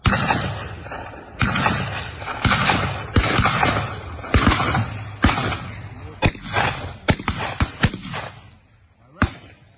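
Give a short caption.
Shotguns firing at flying birds: a long run of shots, some in quick pairs and some fainter than others, each trailing off in an echo.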